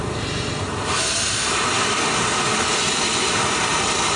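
Loud steady hiss, growing louder about a second in.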